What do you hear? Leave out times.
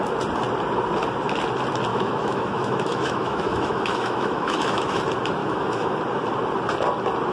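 Plastic courier mailer bag crinkling and crackling as it is handled, over a steady background hiss.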